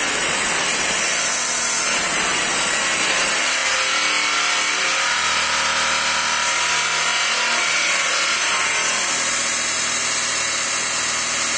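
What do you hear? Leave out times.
Table-mounted circular saw running and cutting through large sheet panels fed by hand, a loud steady whine with a hiss.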